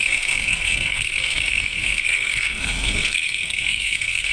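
Small electric motor and plastic gears of an OWI salt-water fuel cell toy car whining steadily as the car drives along, the motor running on current from its magnesium and salt-water cell.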